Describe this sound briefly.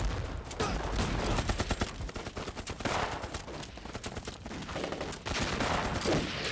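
Dense battle gunfire: continuous machine-gun bursts mixed with rifle shots.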